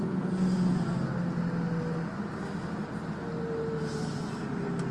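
Route bus driving, heard from inside the passenger cabin: a steady engine hum whose pitch drifts slightly, over road noise.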